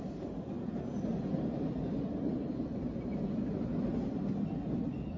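MBTA subway train rolling along the platform, a steady low rumble of wheels and running gear.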